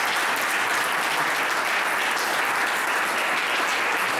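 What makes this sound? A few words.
audience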